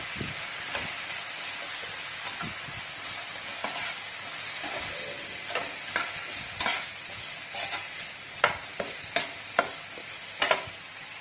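Spiced potato cubes frying in oil in a kadhai with a steady sizzle, while a spatula stirs them, scraping and clicking against the pan at irregular intervals, more often in the second half.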